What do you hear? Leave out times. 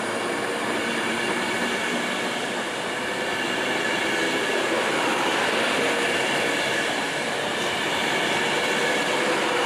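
Avanti West Coast Class 390 Pendolino electric train running past along the platform, with steady wheel-on-rail noise and a steady electric whine.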